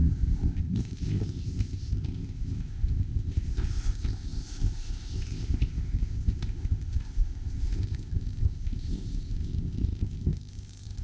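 Strong wind buffeting the microphone in a steady low rumble, over the hiss of water rushing past the hull of a sailboat under way.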